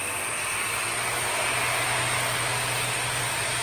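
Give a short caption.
ATR 72-500 twin-turboprop at takeoff power on its takeoff roll: its Pratt & Whitney PW127 engines and propellers give a steady low drone under a broad rushing noise.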